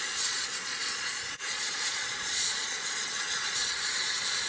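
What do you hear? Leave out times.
Oxy-fuel cutting torch with a gouging tip hissing steadily as it cuts a deep groove into a cone crusher's steel mantle liner just below the mantle nut.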